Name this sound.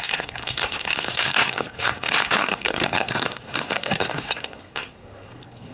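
foil wrapper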